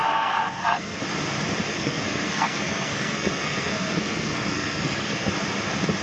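Steady rush of airflow around a Schempp-Hirth Duo Discus glider, heard inside the cockpit under the canopy. A brief higher-pitched sound ends about a second in.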